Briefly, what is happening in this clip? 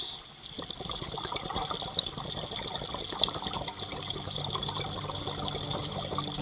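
Underwater sound of scuba breathing.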